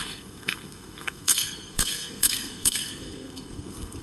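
Four sharp knocks about half a second apart from the metal earth-test spike being handled as the megger's P2 test lead is fastened to it.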